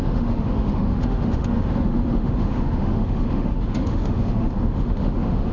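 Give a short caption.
Steady road and engine noise of a car driving at cruising speed, heard from inside the cabin: a constant low rumble of tyres and engine.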